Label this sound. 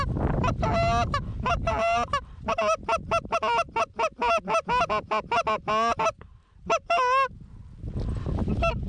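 goose call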